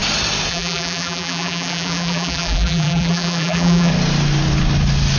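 Chicken leg quarters sizzling on the hot grate of a charcoal drum smoker as sauce is mopped on, a steady hiss. A low steady hum underneath grows louder in the second half.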